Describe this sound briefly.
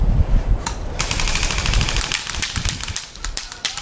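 Airsoft guns firing: a single shot.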